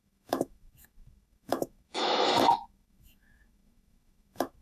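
Three sharp single clicks of a computer mouse, spaced over a few seconds, with a short hissing rush of about half a second between the second and third.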